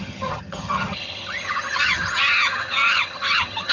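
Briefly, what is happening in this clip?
Wild soundscape of long, low animal calls and birdsong.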